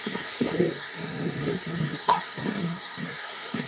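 Electric hand mixer running with a steady motor whine, its beaters churning a thick cream cheese and Cool Whip filling in a stainless steel bowl with an uneven low rumble. A single sharp tap about halfway through.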